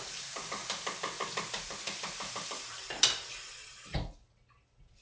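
Hot tap water running over a stuck jar lid while the lid is rapped quickly with a hard object, about six taps a second, to loosen the seal. A sharp clack a little after three seconds and a thud as the water stops about four seconds in.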